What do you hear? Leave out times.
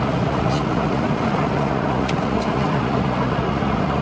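Cabin noise of a small propeller plane landing on a sand beach.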